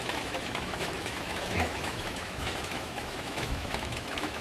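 Rain pattering steadily, an even hiss sprinkled with many small drop ticks.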